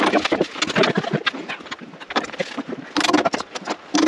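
Metal clinks and knocks of bolts and hand tools as the sawmill's extension is bolted together, with two short, harsher bursts of rattling about three and four seconds in.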